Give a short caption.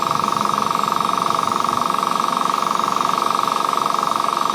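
A few light clicks.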